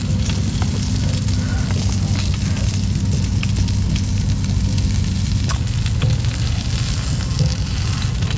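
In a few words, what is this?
frying food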